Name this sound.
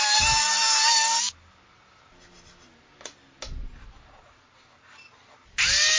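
angle grinder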